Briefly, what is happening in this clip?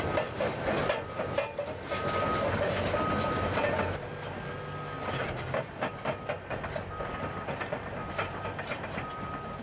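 Cat D11 large dozer working with a reversing alarm beeping steadily.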